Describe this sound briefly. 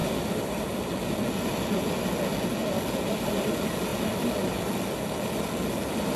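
Gas lighter torch flame burning with a steady rushing sound, playing on a copper pipe while a thin low-temperature 'welding' rod is melted against it.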